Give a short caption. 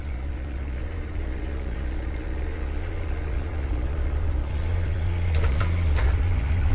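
John Deere 2025R compact tractor's three-cylinder diesel engine running steadily.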